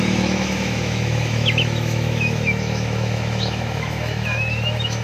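A motor engine idling steadily with a low, even hum. A few short, faint high chirps come through over it.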